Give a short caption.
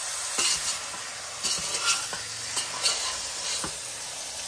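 Spiced minced mutton (kheema) sizzling as it fries in a pot, being stirred, with a steady frying hiss. The utensil scrapes and knocks against the pot in irregular clicks.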